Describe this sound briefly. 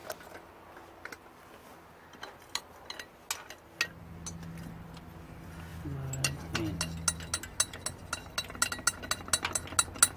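Steel combination wrench clinking on the bolts of an engine's cylinder head cover as they are loosened.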